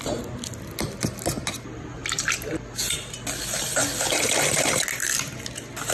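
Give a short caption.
Kitchen utensils knocking, clinking and scraping in a stainless steel mixing bowl as banana batter is mashed and mixed.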